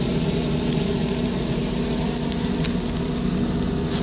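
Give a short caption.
Helicopter overhead, its engine and rotor giving a steady drone.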